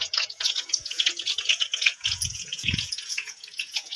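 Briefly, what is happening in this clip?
Food frying in hot oil in a wok: a dense crackling sizzle with the ladle clinking and scraping against the pan.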